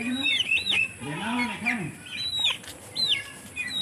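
Young domestic ducks peeping: repeated short, high chirps, with a lower call about one and a half seconds in.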